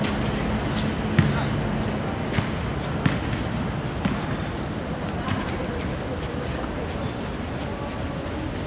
People playing basketball below me in the park on a Saturday morning, while the birds (parakeets and pigeons) behind me eat grains that somebody gave them. In the second half of the recording you can hear a man pushing a shopping trolley of empty bottles along the pavement to the recycling bank, then dropping them in.
Recorded with ZOOM H4n.